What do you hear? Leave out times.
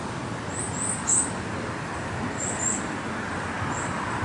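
Small birds chirping faintly.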